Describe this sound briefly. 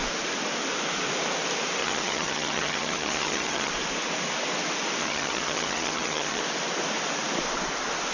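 Steady rush of a shallow, rocky trout stream flowing over riffles.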